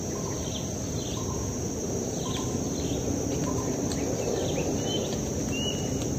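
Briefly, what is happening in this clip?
Kalimantan rainforest ambience: a steady high insect drone over a faint low hum, with scattered bird chirps.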